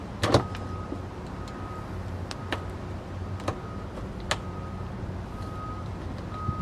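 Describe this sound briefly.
Scattered sharp clicks and taps of a knife blade against a steel wiper blade frame as the old wiper rubber is cut and worked out of it.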